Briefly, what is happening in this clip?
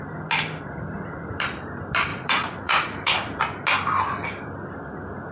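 A metal spoon clicking and scraping against a bowl while misal is scooped and eaten.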